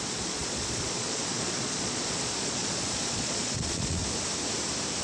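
Waterfall: a steady, loud rush of water pouring down a rock face and over boulders, an even hiss with no breaks.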